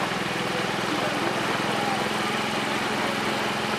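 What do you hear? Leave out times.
A motor running steadily with a constant low hum, most likely the pump feeding the ponds, under a continuous hiss of water spraying and splashing.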